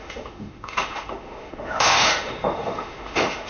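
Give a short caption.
Tabletop handling sounds: a paper wrapper rustling and the light clicks and knocks of a spoon and glassware.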